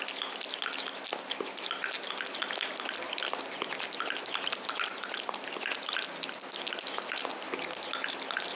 Sound effects > Animals
older cat drinking water schlop
12 year old cat Plombette drinks water. Very faint sound. Recorded with Zoom H2.
drinking, water